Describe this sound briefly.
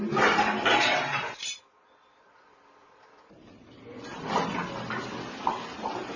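Plastic water bottles knocking and clattering against each other and a wooden frame as they swing and tumble in a chain reaction.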